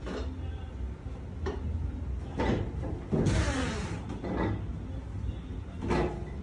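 Low steady machine hum from a card-cutting machine, with six irregular knocks and clunks as stacks of card are pushed about on its steel feed table. The loudest, about halfway through, is a sharp metallic clank that rings on for about a second.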